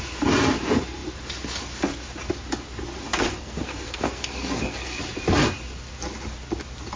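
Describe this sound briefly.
Hands handling a plastic laundry jug and a wooden paint stick: scattered light clicks, taps and rustles.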